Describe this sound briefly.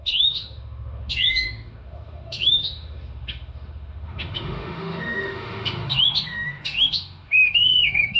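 Oriental magpie-robin (kacer) singing in aggressive fighting mode.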